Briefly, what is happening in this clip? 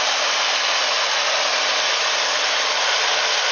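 Farm-stock diesel tractor idling while hooked to the pulling sled, with a low engine hum under a loud, steady rushing noise.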